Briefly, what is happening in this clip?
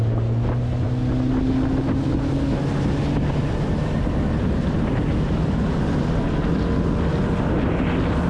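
Honda outboard motor driving a bass boat at speed.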